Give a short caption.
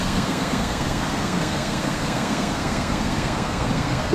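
Steady rush of a fast-flowing stream tumbling over rocks.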